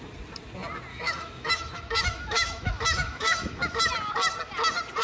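Geese honking, a rapid run of short honks at about three a second, starting about half a second in.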